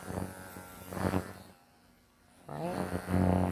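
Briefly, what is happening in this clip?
Electric dog-grooming clipper buzzing as it is run against the grain through a Yorkie mix's coat.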